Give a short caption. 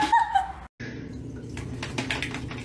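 A person laughing in three high-pitched bursts. After a cut, a steady low hum with quick, irregular ticks.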